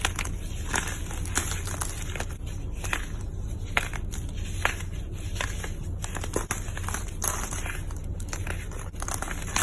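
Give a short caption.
Dry chalky chunks crushed and crumbled between fingers: a continuous run of irregular crisp crunches and crackles.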